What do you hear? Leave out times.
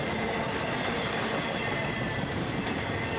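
Double-stack intermodal freight cars rolling past close by, with a steady clatter of steel wheels over the rail and a high ringing squeal from the wheels.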